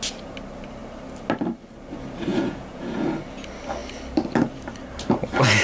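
A glass perfume bottle and its heavy cap being handled on a tabletop: scattered light clicks and knocks, the sharpest about one and a half seconds in, with a breathy rush near the end.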